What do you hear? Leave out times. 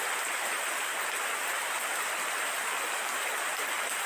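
Steady rain: a dense, even hiss of falling drops with a few single drops ticking out above it, keeping the same level throughout.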